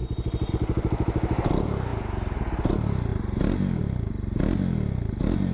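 Bajaj Dominar 400's 373 cc single-cylinder, liquid-cooled engine idling in neutral. From about two seconds in it is revved in about five short throttle blips, each rising and falling in pitch.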